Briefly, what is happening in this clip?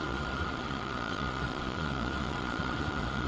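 A truck-mounted concrete boom pump's diesel engine runs steadily, with a constant whine over it, while the truck's hydraulic boom unfolds.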